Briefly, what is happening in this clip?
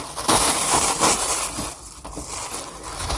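Thin plastic takeout bag crinkling and rustling as hands work its knot loose and pull it open.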